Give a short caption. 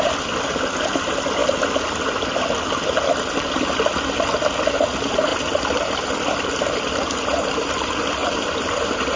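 Steady trickle of running creek water.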